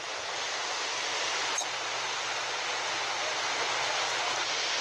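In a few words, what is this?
river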